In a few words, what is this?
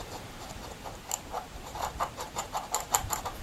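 dip pen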